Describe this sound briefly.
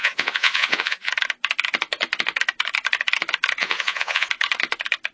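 Fast typing on a mechanical keyboard with Kailh Super Speed Silver linear switches, MT3-profile PBT keycaps, FR4 plate and aluminium case: a dense stream of key strikes.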